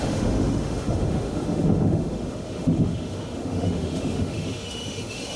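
Heavy rain pouring down on a street, under a deep rumble of thunder that swells about two and three seconds in.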